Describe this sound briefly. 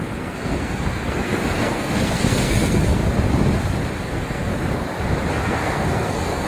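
Storm surf breaking and washing up a pebble beach in strong wind, with wind buffeting the microphone.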